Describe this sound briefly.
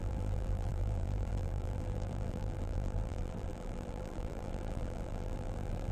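Volvo B5LH hybrid double-decker bus on the move, heard from inside on the upper deck: a low rumble of drivetrain and road that swells and eases, under a steady hum.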